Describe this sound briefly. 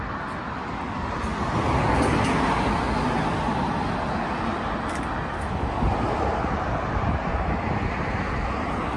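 Road traffic on a multi-lane street.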